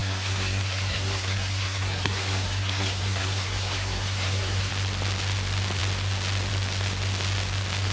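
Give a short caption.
Steady low hum with a faint crackling hiss: the background noise of an old film soundtrack.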